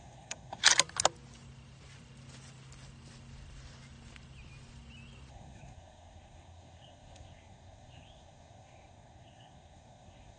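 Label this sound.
rifle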